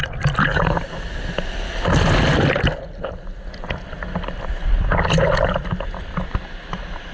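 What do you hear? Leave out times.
Shallow sea surf washing around a camera held at the water's surface: a steady muffled sloshing and gurgling, with about five louder rushing surges as waves break over it.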